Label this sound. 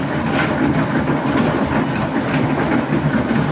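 washing machine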